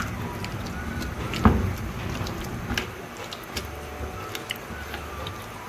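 Spatula stirring vegetables through a cornstarch-thickened sauce in a granite-coated pot: faint wet squelching with scattered light scrapes and taps on the pot, one louder tap about one and a half seconds in.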